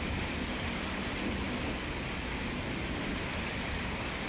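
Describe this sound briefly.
Steady downpour of rain falling on wet pavement, an even, unbroken hiss.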